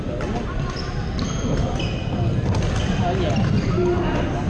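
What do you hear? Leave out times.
Badminton play across several courts in a large, echoing gym: sharp racket-on-shuttlecock hits and short high sneaker squeaks on the court floor.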